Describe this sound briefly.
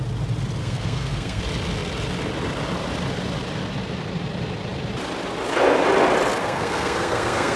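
Automatic car wash heard from inside the car: a steady low hum of the machinery.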